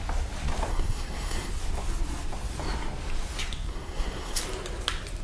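Marker pen writing on a whiteboard: a run of short scratchy strokes, with a few sharper ones near the end.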